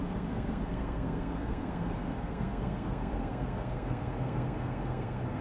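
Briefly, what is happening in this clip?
Steady engine and road noise heard from inside a moving vehicle on a downhill road.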